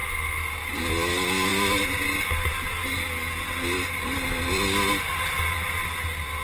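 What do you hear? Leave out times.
Dirt bike engine being ridden hard, revving up and dropping back again and again as the throttle is worked.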